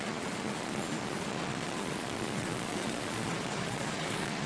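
Steady road traffic noise of a busy city street: a continuous rush of passing cars with a low engine hum beneath it.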